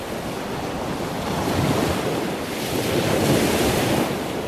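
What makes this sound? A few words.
sea waves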